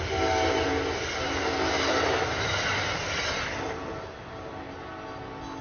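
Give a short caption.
Approaching locomotive's horn sounding the grade-crossing signal: long, long, short, long, the last blast sinking slightly in pitch as it trails off. A steady low rumble runs underneath.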